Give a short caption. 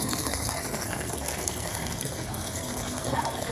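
Steady rush of water in the wash tub of a Hisense twin-tub semi-automatic washing machine loaded with clothes.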